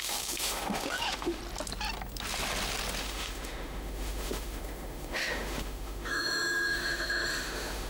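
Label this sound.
shower, telephone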